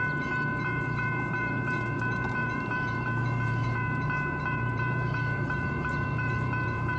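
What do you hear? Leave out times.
Approaching Union Pacific diesel freight locomotive running with a steady low rumble.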